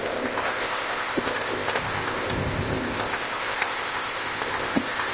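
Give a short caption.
Steady heavy rain falling.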